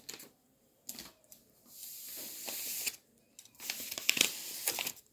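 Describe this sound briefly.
Irregular rustling and crinkling close to the microphone, with scattered clicks: cloth and a hand moving against the phone.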